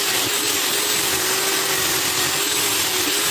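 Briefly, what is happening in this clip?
Electric rotary polisher fitted with a sanding disc, its motor running steadily while the disc sands a wooden board, with a constant hiss and a motor tone that wavers slightly as the pressure on the wood changes.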